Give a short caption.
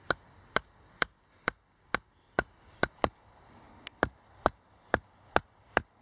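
A wooden carver's mallet knocking on the top of a wooden stake, driving it into the ground.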